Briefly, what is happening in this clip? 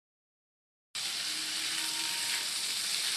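Sliced tuhau and rattan shoots with dried shrimp sizzling in hot oil in a steel wok as they are stir-fried with a spatula, a steady frying hiss.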